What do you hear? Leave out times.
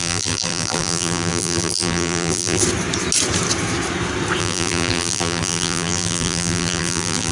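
A T-handle socket wrench loosening the bolts of a motorcycle engine's crankcase side cover, heard as scattered sharp metallic clicks and clinks as the tool seats and the bolts come out and are set down.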